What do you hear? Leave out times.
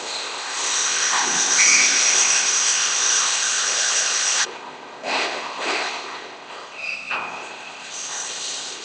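Industrial machinery noise: a loud, steady hiss with a few brief high squealing whines.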